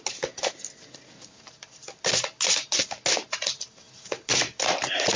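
Oracle cards being handled and shuffled: quick, crisp card flicks and rustles coming in three clusters, near the start, around the middle and near the end.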